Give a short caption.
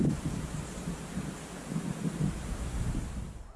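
Driver striking a golf ball off the tee.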